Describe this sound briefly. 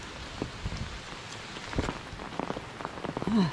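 Steady rain falling, with many individual drops striking close by at irregular intervals.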